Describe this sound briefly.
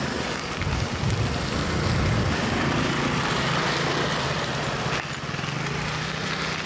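Motor scooters riding past one after another in a steady stream, their small engines running.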